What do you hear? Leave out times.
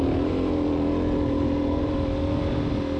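Suzuki DR-Z400S's single-cylinder four-stroke engine running as the bike is ridden, the revs rising and falling with the throttle. The engine note dips and climbs back up several times.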